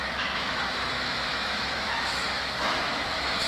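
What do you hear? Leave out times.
Steady rumble of city traffic and diesel construction machinery, with a few faint knocks.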